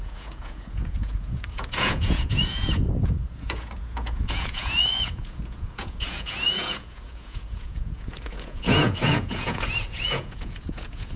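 Cordless drill-driver run in several short bursts, each spinning up and winding down, backing the screws out of a wooden shipping crate.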